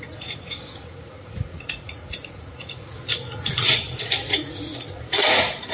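Keys jangling and metal clinking as a metal gate is unlocked and opened: faint scattered ticks at first, then a louder run of sharp metallic rattles in the last two seconds.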